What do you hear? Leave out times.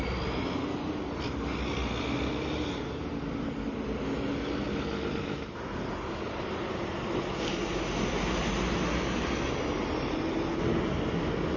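Road traffic with trucks and cars driving past: engines running and tyre noise on the road.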